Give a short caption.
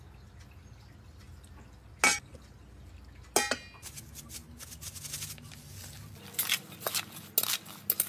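Kitchen utensils clinking and knocking against dishes.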